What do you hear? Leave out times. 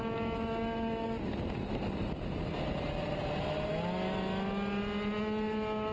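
Tuned 70 cc two-stroke engine of a Kymco Super 9 race scooter at racing speed, heard on board.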